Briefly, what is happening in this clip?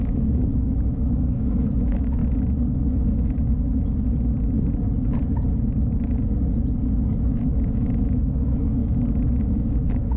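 Wind buffeting the microphone of a bike-mounted camera while cycling: a loud, steady low rumble, with faint scattered clicks and rattles from the bike and road.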